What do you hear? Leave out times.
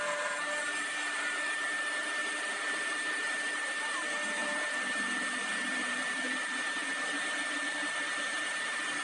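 A 6 kW HSD air-cooled CNC router spindle running with a steady high whine while its bit cuts into a bark-covered log turning on the rotary axis, over a constant noise of cutting wood.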